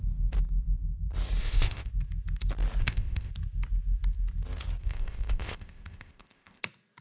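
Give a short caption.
Rapid computer keyboard typing clicks, in quick irregular runs, timed to credit text typed onto the screen.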